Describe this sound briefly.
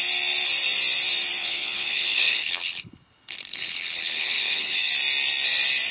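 Homemade mini grinder, a small 9-volt battery-powered DC motor with a tiny cutting disc, running steadily at speed as the disc grinds into steel nails with a hissing cut.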